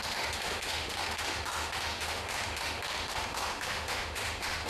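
Ringside spectators clapping: a scattered round of applause, many hands clapping out of step.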